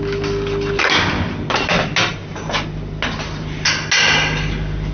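Magnetic ballast of a 1973 Mesko street lamp humming steadily, cut off by a loud sharp click about half a second in as the lamp is switched off. A string of irregular clicks and knocks follows.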